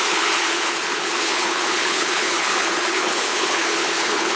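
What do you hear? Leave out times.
Sawmill log-processing machinery running while a log feeds through a saw.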